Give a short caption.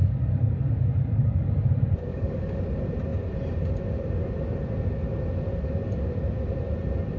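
Airbus A380 cabin noise on approach with flaps extended.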